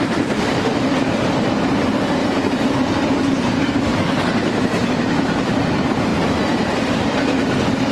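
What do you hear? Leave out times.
Double-stack intermodal freight train's well cars rolling past close by: a steady rumble of steel wheels on the rails, with a steady low hum running under it.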